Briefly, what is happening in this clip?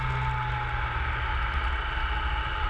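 Motorcycle engine running on the road.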